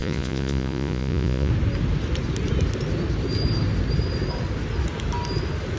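A flock of feral rock pigeons cooing in a low, continuous murmur, with scattered sharp clicks and a few short, high chirps midway.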